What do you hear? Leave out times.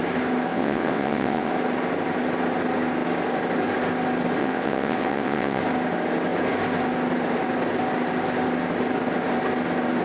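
Plastic film grinder running steadily as waste film is fed into it, with the blower that carries the ground film to the recycling plant. Together they make a loud, unbroken industrial drone with a steady hum in it.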